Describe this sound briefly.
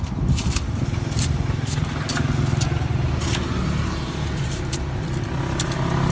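A plastic scoop scraping and crunching through shaved ice in a plastic tub, with scattered clicks and crackles as the ice is packed onto a cup.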